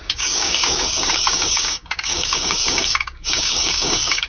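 Aerosol can of Krylon Fusion white matte paint and primer spraying in three hissing bursts, the first and longest lasting about a second and a half.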